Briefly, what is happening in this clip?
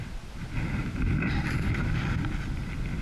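Hiker's footsteps in snow, with jacket fabric rubbing over a chest-mounted camera's microphone: an uneven swishing and scraping over a low rumble from handling.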